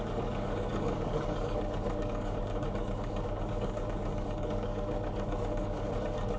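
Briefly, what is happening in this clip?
Benchtop drill press running steadily while a bit is fed down through a steel knife blank, drilling the handle holes.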